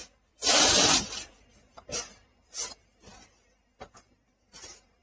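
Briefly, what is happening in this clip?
A series of short rustling, rubbing noises.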